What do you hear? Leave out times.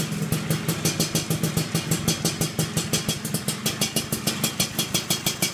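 Lambretta scooter's TS1 225 kit two-stroke engine.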